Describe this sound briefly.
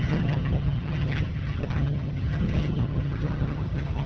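Wind buffeting the action camera's microphone over the hiss and scrape of skis on packed snow in a slow, braking descent.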